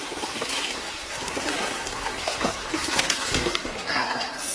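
Sea water rushing and washing, with a few short splashes or knocks, and a brief high whine about four seconds in.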